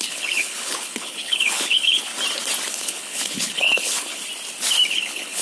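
Footsteps and rustling through leafy undergrowth, with a sharp click about a second in. Small birds chirp in short bursts about once a second.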